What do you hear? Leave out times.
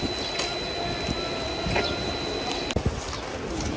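Outdoor city street ambience: a low steady rumble of traffic and activity.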